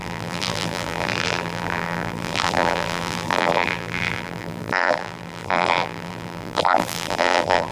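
A person crying softly: about six short, irregular breathy sniffs and gasps, the sharpest two in the second half.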